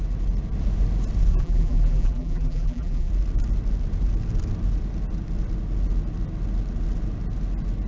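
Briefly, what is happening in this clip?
Car driving at highway speed, heard from inside the cabin.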